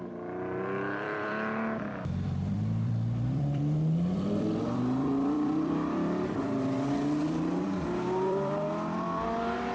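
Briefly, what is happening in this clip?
A string of performance cars, among them a TVR Cerbera, accelerating away one after another. Each engine note climbs in pitch and drops back at every upshift.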